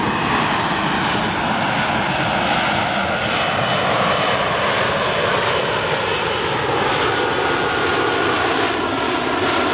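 F-35B Lightning II in short-takeoff/vertical-landing hover mode, its F135 jet engine and shaft-driven lift fan running. It makes a loud, steady jet roar, with whining tones that slowly fall in pitch as the jet comes closer.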